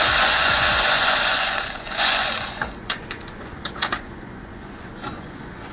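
A loud hiss lasting about two seconds, then a shorter one, followed by scattered light metallic clicks and taps of tools at a truck's brake caliper.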